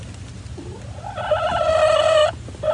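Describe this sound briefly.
Hens calling in a nesting box.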